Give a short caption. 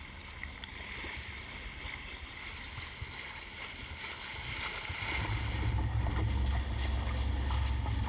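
Bow wave of a sailboat under motor rushing and splashing along the hull.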